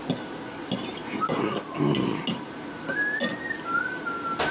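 Metal fork clinking and scraping against a plate in a string of sharp taps. A thin, wavering whistle-like tone runs through the second half.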